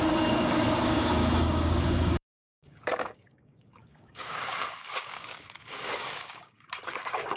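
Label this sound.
dump truck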